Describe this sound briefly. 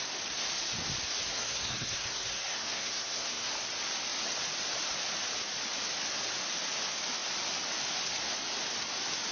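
Several thin waterfalls splashing down a rock face into a shallow rocky pool: a loud, steady rushing hiss.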